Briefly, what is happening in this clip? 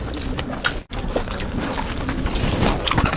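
Close-up eating sounds of two people biting and chewing fried snacks and khichuri eaten by hand, with many small clicks and crunches.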